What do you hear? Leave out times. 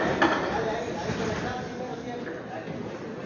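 Voices shouting at ringside during an amateur boxing bout, with a few sharp thuds of gloved punches landing.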